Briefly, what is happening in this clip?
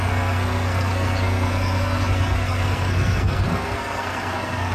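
1997 Honda Acty mini truck's small three-cylinder engine idling steadily.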